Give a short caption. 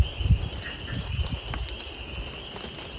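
Night insects, crickets, trilling steadily in a high band, with a faint scattered patter.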